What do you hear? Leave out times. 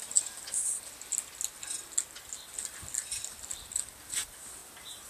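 River otter chewing and crunching the shell of a live Dungeness crab: a rapid, irregular run of small cracks and clicks.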